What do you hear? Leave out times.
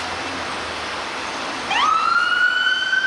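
Ambulance siren on a Renault Master van ambulance sounding a wail: each cycle rises quickly.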